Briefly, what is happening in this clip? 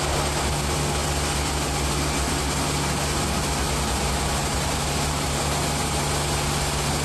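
Robowash LK101KP touchless car wash running: a steady pump hum with the hiss of water jets spraying the car.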